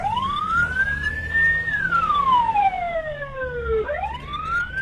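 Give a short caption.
Police siren in wail mode: a rise to a high pitch, a brief hold.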